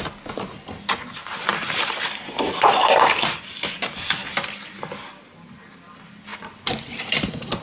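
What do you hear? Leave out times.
Cardstock being handled and cut on a sliding-blade paper trimmer: scattered clicks and taps as the sheet and the trimmer's parts are moved, and stretches of paper rubbing and sliding.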